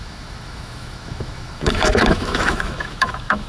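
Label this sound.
boat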